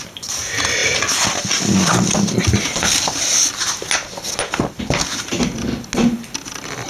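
A paper book page rustling and crinkling as a fold-out sheet is opened out and flattened, with a few sharp ticks in the middle.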